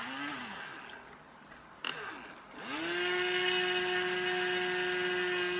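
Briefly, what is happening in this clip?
Small electric motor from an RC flying wing, wired straight to a battery with clip leads, whining up to speed and winding down several times in short runs, with a few clicks as the leads touch.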